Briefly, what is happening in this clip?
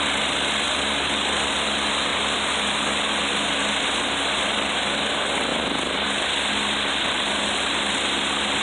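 Leonardo AW109SP helicopter's twin turboshaft engines whining loudly with the main rotor turning on the ground.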